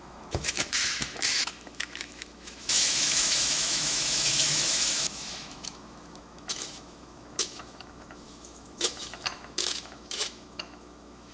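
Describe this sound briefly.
Kitchen food-prep handling.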